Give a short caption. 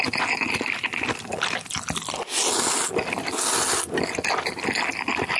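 Close-miked mouth sounds of eating jjamppong, spicy seafood noodle soup: wet chewing and smacking.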